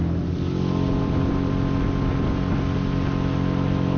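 Outboard motor of a small skiff running steadily at speed across open water, with wind and water rushing past.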